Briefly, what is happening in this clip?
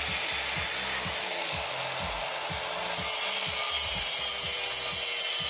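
Corded angle grinder running continuously with its disc worked against the inside of a cast-iron brake drum. The grinding goes harsh and loud.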